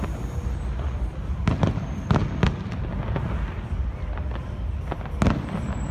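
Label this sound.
fireworks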